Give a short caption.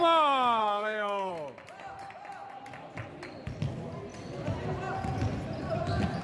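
Basketball being dribbled on a hardwood court in a large echoing hall, with scattered shouts and chatter from players and spectators.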